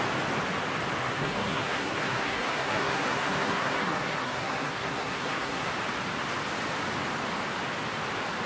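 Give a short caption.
Motorboat underway through choppy water.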